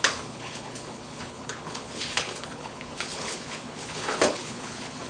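Room tone in a quiet computer lab: a steady low hum with a few scattered taps and knocks, the loudest about four seconds in.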